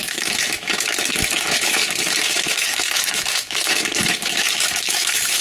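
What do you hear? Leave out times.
Foil wrapper of a Panini football figurine pack crinkling and crackling as hands twist and tear it open.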